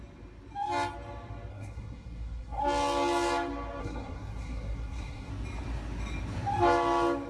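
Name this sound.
train horn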